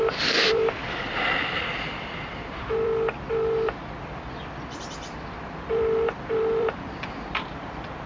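British double-beat telephone ringing tone heard over a mobile phone's speaker: three pairs of short beeps, about three seconds apart, with a fourth pair starting near the end. The call has connected and is ringing, not yet answered. A brief rustling noise about half a second in is the loudest sound.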